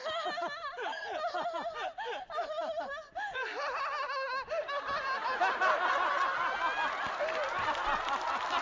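Hearty laughter in quick repeated bursts, then a studio audience laughing together, swelling from about three and a half seconds in and staying loud.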